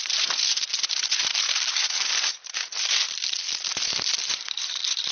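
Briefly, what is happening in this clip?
A flexible stove-pipe strip of thin sheet metal being handled with gloved hands and rolled into a tube: long stretches of hissy metal scraping and rubbing.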